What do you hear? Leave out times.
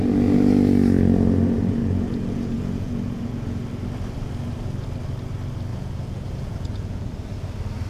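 A motorcycle engine running steadily while riding along a road, with road and wind noise.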